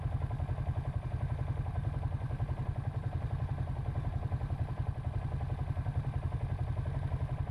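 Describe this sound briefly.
ATV engine running at a steady speed, with no rise or fall in revs.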